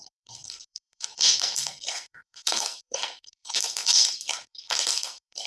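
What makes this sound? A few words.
slime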